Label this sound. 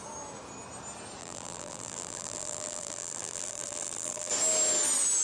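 RC jet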